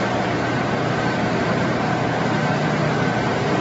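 Steady background hiss with no distinct sound events: the room or recording noise of a pause in speech.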